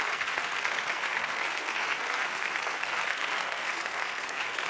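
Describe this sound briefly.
Theatre audience applauding steadily.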